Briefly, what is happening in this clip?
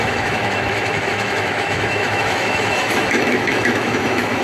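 Belt-driven metal lathe running steadily while a screw thread is cut along a metal rod.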